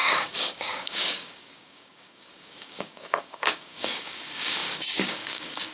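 Rustling and light clicks of small plastic toys being handled, in scattered short bursts with a few sharper taps between about two and a half and five and a half seconds in.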